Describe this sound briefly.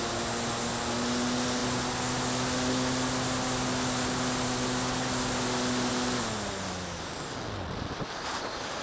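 Model glider's nose motor and propeller running steadily under power, with air rushing past the airframe.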